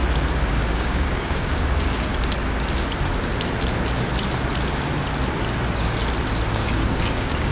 Maribor, Vodnikov Trg, market - rain on monday afternoon